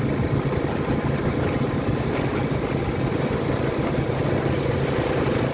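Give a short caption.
ATV engine running steadily while riding along a snow-packed trail, under a constant rush of noise.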